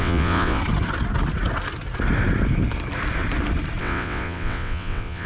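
Wind buffeting the microphone over a steady low rumble from a mountain bike rolling along a dirt trail, with a sharp knock about two seconds in.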